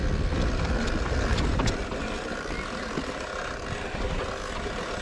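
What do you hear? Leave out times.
Rockrider XC 900 mountain bike ridden along a rough forest singletrack: constant tyre rumble and wind buffeting on the action camera's microphone, with frequent rattles and knocks from the bike over bumps.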